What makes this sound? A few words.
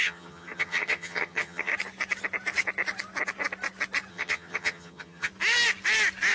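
duck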